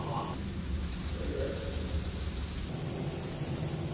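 Steady low rumble and hum of a busy indoor arcade hall, with faint voices in the background.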